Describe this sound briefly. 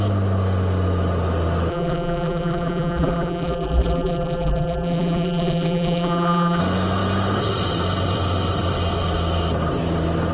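Audi S3's turbocharged 2.0-litre four-cylinder heard up close in the engine bay, drawing through an APR carbon-fibre open intake.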